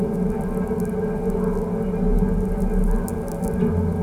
Anykščiai, Lithuania, railway bridge unheard
sound exploration of old railway bridge: contact microphones and electromagnetic antenna